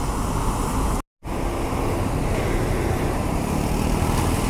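Royal Enfield motorcycle engine running steadily while riding on the road, with wind noise on the camera microphone, whose foam windscreen is missing. The sound cuts out completely for a split second about a second in.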